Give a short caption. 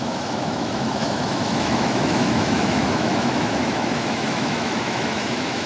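Ocean surf breaking on a beach.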